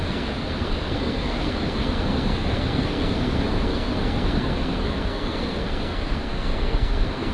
Lüdao Township, Taitung County - Inside the cave
Inside the cave, Sound of the waves